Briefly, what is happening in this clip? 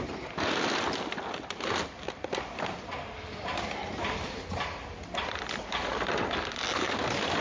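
Footsteps crunching and scraping over charred wood and metal debris, in uneven crackles and thuds.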